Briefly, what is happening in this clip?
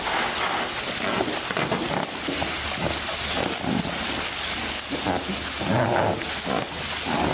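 Water from a hose spraying and splashing into an inflatable paddling pool as baby elephants roll in it, a steady hiss throughout.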